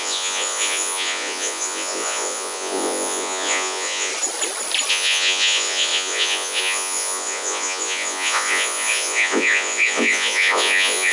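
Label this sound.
birdsong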